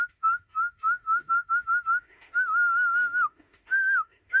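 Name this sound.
whistling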